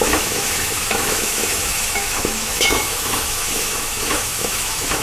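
Sliced onions, shallots, green chillies and curry leaves sizzling in coconut oil in a metal pan, as they soften, while a wooden spatula stirs them, scraping and tapping the pan. A sharper knock of the spatula comes about two and a half seconds in.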